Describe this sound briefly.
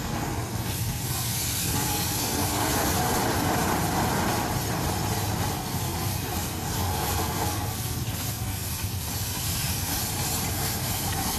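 1913 Aultman Taylor steam traction engine running and moving off, steam hissing loudly and steadily.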